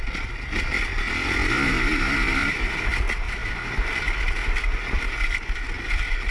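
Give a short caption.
Motocross bike engine heard from the bike itself, revving up and falling off again and again as the rider accelerates and shifts, over constant wind rush on the microphone, with scattered knocks and clatter from the suspension over bumps.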